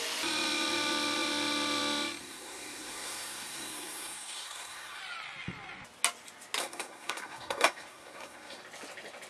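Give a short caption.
Power drill running steadily as it bores into a pine board.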